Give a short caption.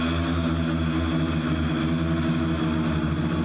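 TBS Discovery quadcopter's brushless motors and propellers whining steadily, heard close up from its onboard camera. The pitch rises and falls a little as the throttle changes. The quad is flying on a propeller the owner calls dodgy.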